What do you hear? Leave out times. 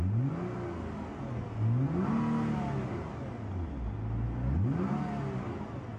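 2010 Nissan GT-R's twin-turbo 3.8-litre V6 at idle.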